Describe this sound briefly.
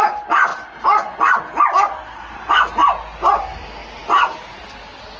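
Small dog barking rapidly in sharp, high yaps.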